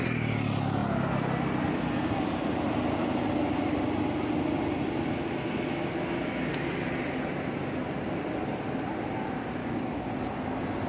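Road traffic: a vehicle's engine goes by loudest about half a second in, then a steady low engine hum carries on.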